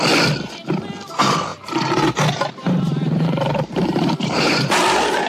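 Lion roaring: a recorded series of rough roars one after another, played as the animal's sound.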